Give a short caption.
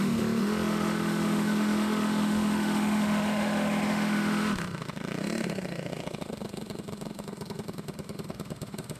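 Minibike engine revving and running hard, rising and holding at high speed, dropping away and coming back as the bike pulls off.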